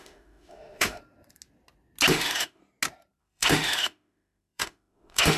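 Milwaukee M18 cordless framing nailer driving nails into a board: a sharp click about a second in, then three shots about a second and a half apart, each a loud clack with a whir that falls in pitch.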